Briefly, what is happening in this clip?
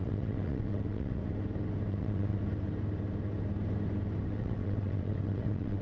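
Tecnam P92 Echo Super's Rotax 912 flat-four engine and propeller running steadily in flight, a deep even drone heard from inside the cockpit.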